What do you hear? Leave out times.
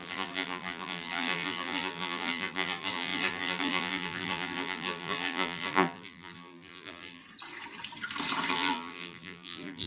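Wire whisk beating gram-flour batter thinned with buttermilk in a bowl, a steady run of quick wet scraping strokes.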